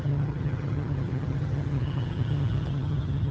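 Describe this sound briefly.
Car cabin noise in traffic: the engine and tyres make a steady low rumble.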